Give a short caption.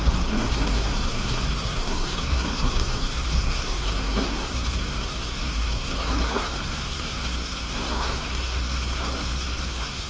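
Rice and kabanos sausage sizzling steadily in a frying pan on a portable gas stove, with a few short knocks.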